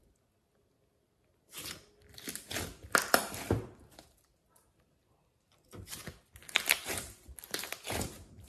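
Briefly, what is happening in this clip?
Hands kneading, squeezing and stretching glossy slime: irregular wet clicks, crackles and squelches.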